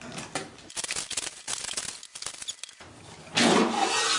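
Clear plastic wrap crinkling and rustling as it is peeled off an air fryer, with a loud rustling rip lasting just under a second about three and a half seconds in as the last of the film comes away.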